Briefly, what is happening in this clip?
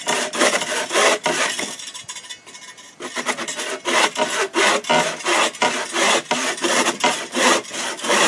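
The steel saw blade of a Zippo 4-in-1 axe/saw cutting through a thin wooden branch in quick back-and-forth strokes.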